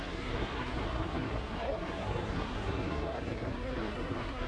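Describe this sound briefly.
Small waves breaking and washing in over a shallow sandy beach, with wind rumbling on the microphone.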